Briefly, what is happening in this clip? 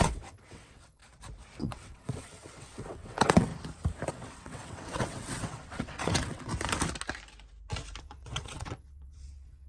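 A cardboard shipping box being handled and opened by hand: packing tape peeled and torn and cardboard flaps scraping, in irregular bursts with sharp knocks and clicks.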